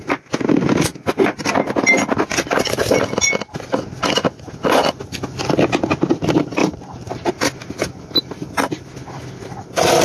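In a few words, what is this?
espresso machine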